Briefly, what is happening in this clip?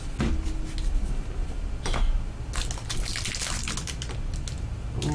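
A stack of stiff baseball cards is being handled and shuffled by hand.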